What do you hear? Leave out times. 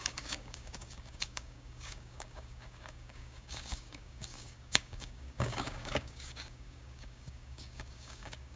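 Hands handling trading cards and a clear plastic card holder.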